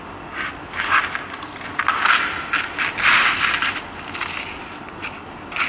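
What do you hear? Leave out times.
Silver-tone pocket watch and its metal link chain being handled: scraping and clinking in scattered bursts.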